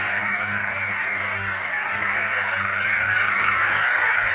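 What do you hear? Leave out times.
Honda CBR600 inline four-cylinder motorcycle engine, mounted in a go-kart, running at a steady idle with a slight rise and fall in loudness.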